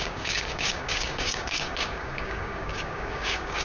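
A deck of oracle cards being shuffled by hand: a quick run of card snaps for about two seconds, then softer, sparser riffling.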